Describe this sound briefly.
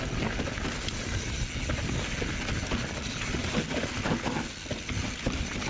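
Capra full-suspension mountain bike riding fast down a singletrack covered in dry leaves: tyres rolling through the leaf litter and over roots, with a continuous clatter of chain and frame rattle. Wind rumbles on the microphone throughout.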